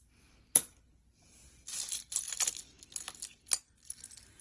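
Costume jewelry being handled and set down: a sharp click, then a run of small metallic clinks and rustling, and a few more light clicks.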